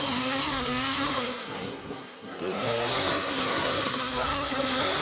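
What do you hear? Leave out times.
Husqvarna 300 TPI two-stroke single-cylinder dirt bike engine revving, held at high revs in two long stretches with the pitch wobbling up and down.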